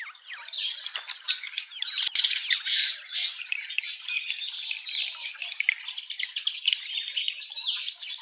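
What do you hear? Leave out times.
Water dripping and trickling from a small spout into a feeder's water dish, with scattered short bird chirps over it.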